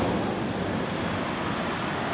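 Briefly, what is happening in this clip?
Emergency vehicle siren wailing in two long cycles: each climbs quickly in pitch.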